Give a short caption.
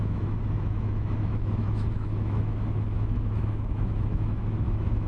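Yamaha XJ900 Diversion's inline-four engine running at a steady cruise, with wind and road noise rushing past.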